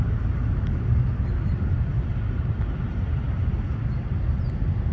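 Steady low rumble of distant road traffic, with no single event standing out.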